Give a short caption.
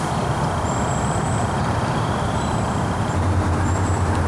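Steady low outdoor rumble that gets louder.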